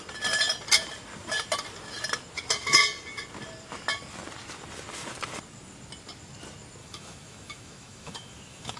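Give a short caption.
Camp gear being handled: nylon bags rustling and a dense run of small metallic clicks and clinks as the metal poles and frame of a folding camp chair are unpacked and fitted together.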